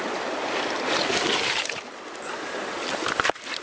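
River water running over a stony bed, with rustling and a couple of sharp knocks of stones as a rock is pulled from the gravel; the sound drops off suddenly about three and a half seconds in.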